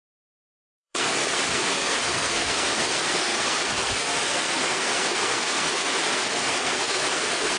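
Silence for about a second, then a small forest waterfall rushing steadily, cutting off suddenly just before the end.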